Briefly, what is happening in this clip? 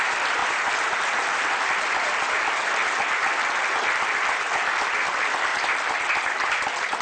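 Audience applauding steadily: many people clapping at once in a dense, even wash of claps.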